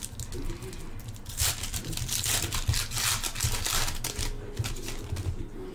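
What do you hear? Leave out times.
Foil trading-card packs (Panini Prizm football hobby packs) being torn open and handled.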